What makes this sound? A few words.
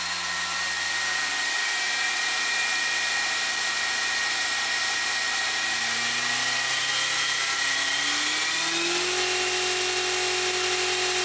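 RC helicopter motor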